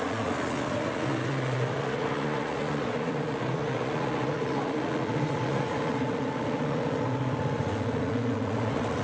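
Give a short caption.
Class 55 Deltic diesel locomotive's twin Napier Deltic two-stroke engines running under power as the locomotive passes.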